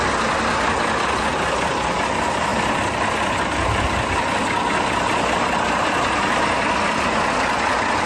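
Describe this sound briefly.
Ford 7810 tractor's diesel engine running steadily as the tractor moves slowly forward, with a steady whine over a low rumble.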